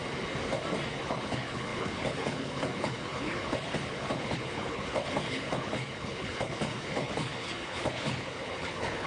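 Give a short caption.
Loaded aggregate box wagons of a heavy freight train rolling past at steady speed, their wheels clattering in a continuous run of clicks over the rail joints.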